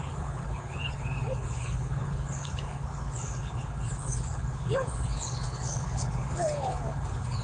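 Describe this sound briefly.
Outdoor ambience.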